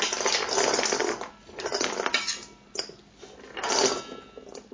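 A knife scraping diced carrots and potato cubes off a cutting board into a large stainless steel bowl, the pieces clattering into the metal. It comes in several bursts with short lulls between.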